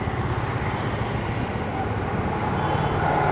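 Street traffic: a steady rumble of road vehicles, growing louder about two and a half seconds in as a vehicle with a steady engine note comes closer.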